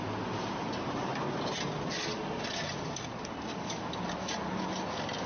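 Shovel and broom scraping dust and debris across a concrete floor in quick, uneven strokes, over a steady low rumble.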